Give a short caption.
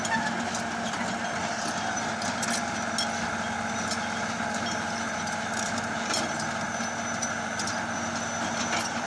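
Hitachi crawler excavator's diesel engine running steadily while it works, with a fixed hum and occasional short knocks.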